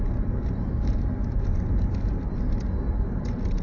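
Steady road and engine noise of a car driving at speed, heard from inside the cabin, with light clicks now and then.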